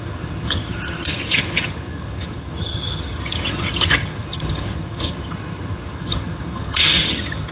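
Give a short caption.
Slime being squeezed out of soft plastic containers and worked by hand: crinkling plastic with sticky, crackling clicks.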